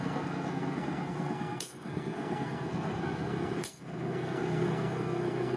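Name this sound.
hammer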